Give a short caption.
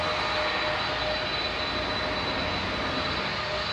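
C-5 Galaxy's four turbofan jet engines running as the aircraft rolls along the runway.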